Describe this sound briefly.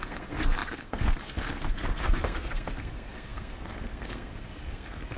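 Mountain bike descending a dry dirt and gravel trail at speed.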